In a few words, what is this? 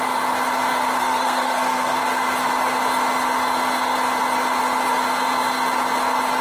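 CNC mill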